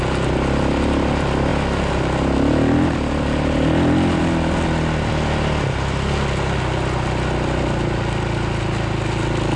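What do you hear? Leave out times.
Off-road vehicle engine running under way across sand, its pitch rising and falling with the throttle.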